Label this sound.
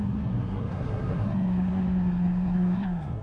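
engine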